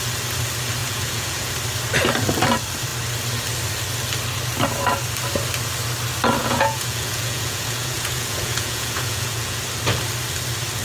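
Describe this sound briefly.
Thin palomilla beef steak topped with jalapeño slices sizzling steadily in oil in a frying pan, over a low steady hum. A few short light clinks and knocks are scattered through it.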